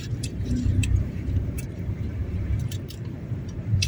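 Car interior noise while driving slowly: a steady low engine and road rumble with scattered light clicks and rattles at irregular intervals.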